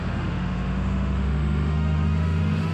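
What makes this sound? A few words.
truck engine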